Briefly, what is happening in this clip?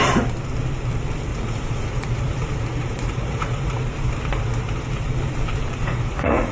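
Cabbage, potato and minced meat sizzling steadily in a wok while being stir-fried with a wooden spatula. There are sharp knocks and scrapes from the spatula against the pan.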